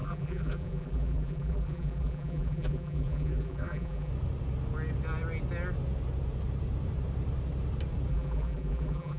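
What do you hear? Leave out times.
Semi-truck's diesel engine and road noise heard inside the cab, a steady low drone while cruising on a snow-covered highway.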